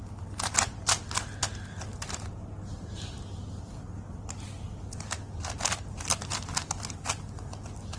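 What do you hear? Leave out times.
Plastic layers of a shape-modded 3×3 puzzle cube being turned by hand: irregular quick clicks and clacks in bursts of several turns, with short pauses between them, over a low steady hum.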